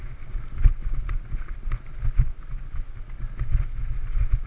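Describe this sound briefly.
Mountain bike riding fast down a dirt singletrack: a steady wind rumble on the microphone, with frequent short rattles and knocks as the bike goes over bumps.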